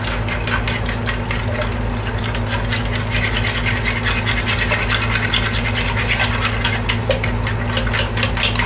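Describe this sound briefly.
A whisk beating raw eggs in a pot, clicking rapidly against the pot's sides and bottom as the yolks are broken up, over a steady low hum.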